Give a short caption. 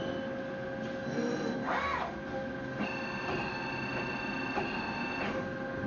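1987 Mori Seiki TL-5A CNC lathe running a test program, its spindle and axis drives whining.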